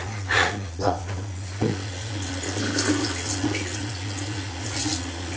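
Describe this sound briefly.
Tap water running into a sink.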